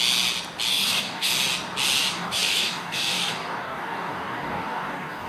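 Rose-ringed parakeet giving a run of seven harsh screeches, about one every half second, which stop about three seconds in; squabbling calls over a nest hole.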